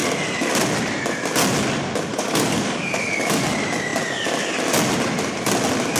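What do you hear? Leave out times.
Mascletà firecracker barrage: strings of ground firecrackers exploding in rapid, continuous succession, loud throughout.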